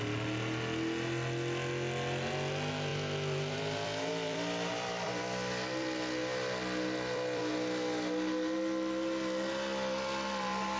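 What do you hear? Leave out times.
Pulling-truck engines at full throttle under load against a weight-transfer sled.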